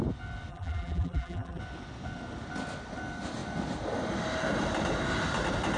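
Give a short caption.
A Keikyu electric train passing close by over the level crossing.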